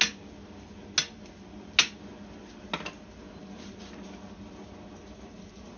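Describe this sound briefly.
Hand hammer striking a red-hot steel bar clamped in a vise, bending the punched end over with sharp metallic blows. A few strikes come first.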